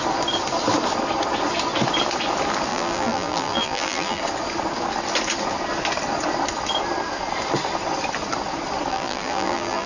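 Tropical forest insects droning steadily with a thin high buzz, a short high chirp repeating every second or two. A few soft clicks and rustles of dry leaf litter come through, as bar-backed partridges scratch and peck among the leaves.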